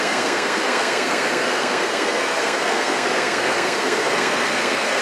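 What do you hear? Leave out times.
Small waterfall pouring into a plunge pool.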